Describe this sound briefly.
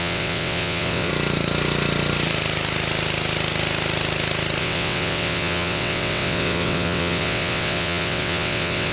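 Honda small petrol engine running a CAT pressure washer pump, steady and loud with a fast pulse.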